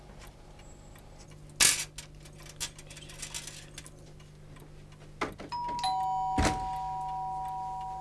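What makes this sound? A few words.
doorbell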